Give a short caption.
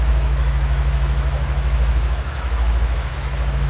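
River flowing over rapids in a steady rush, with wind buffeting the microphone in a low, gusting rumble. Small birds give short high chirps now and then.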